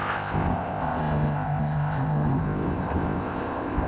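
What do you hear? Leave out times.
Maruti Gypsy 4x4's petrol engine driving through a shallow puddle on rough stony ground.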